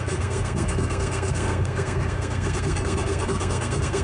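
Pencil scratching faintly across paper in rapid, repeated shading strokes.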